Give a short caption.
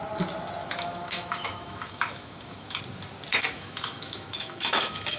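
Fenugreek seeds frying in hot oil in a small tempering pan.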